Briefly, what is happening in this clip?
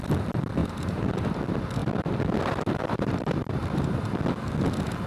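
Loud wind buffeting the microphone of a camera on a moving motorcycle: a dense, low rumble of wind and road noise with no pauses.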